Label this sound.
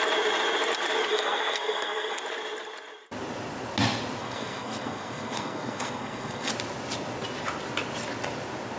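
stand mixer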